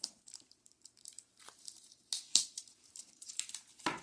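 Plastic shrink wrap on a record box set being slit with a knife and crinkling, in scattered crackles with two sharper snaps about two and a half and four seconds in.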